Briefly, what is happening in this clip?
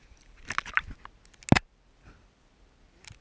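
Handling noise on a waterproof action-camera housing as it is dipped into the lake: a quick run of clicks and knocks.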